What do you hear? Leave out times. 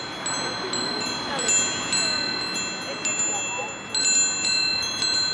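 Chimes tinkling: many high ringing tones struck at staggered moments over a steady hiss.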